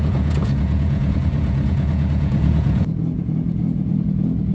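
Suzuki Hayabusa inline-four motorcycle engine running steadily. About three seconds in, the sound changes abruptly as the high hiss drops away, while the engine's steady note carries on.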